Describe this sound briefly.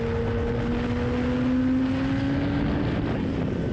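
Superbike engine pulling hard under way, its pitch climbing in several separate pulls as the revs rise, over heavy wind rush on the microphone.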